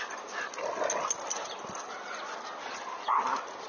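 Dogs at play: one short, loud bark about three seconds in, with fainter short dog sounds about a second in.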